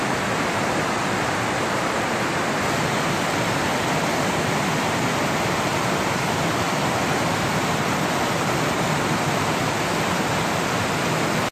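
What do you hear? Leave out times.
Waterfall and cascading mountain creek, swollen with rain and snowmelt, rushing steadily.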